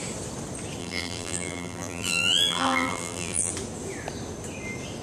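A scatter of short, high chirps and peeping calls from wild animals, with a louder cluster of sweeping calls about two to three seconds in, over a steady faint high hiss.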